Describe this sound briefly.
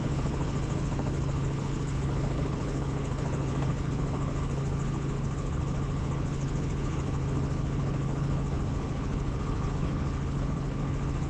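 Helicopter in flight: a loud, steady drone with a strong low hum that does not change.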